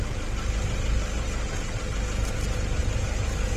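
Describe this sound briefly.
Safari vehicle's engine idling with a steady low rumble.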